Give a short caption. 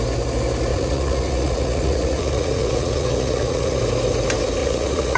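Water boiling steadily in a pot under a bamboo steamer, a steady bubbling hiss.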